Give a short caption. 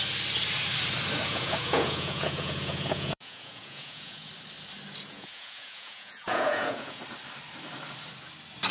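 Workshop hand and power-tool work in short edited segments.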